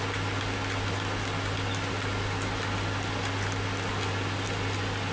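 Steady low hum with a couple of faint clicks from a hand screwdriver driving a screw into the LCD controller's plastic housing.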